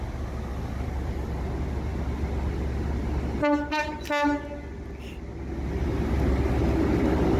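Class 43 HST power car's horn sounded in three short blasts, about three and a half seconds in, over the low diesel rumble of the approaching train, which grows louder near the end.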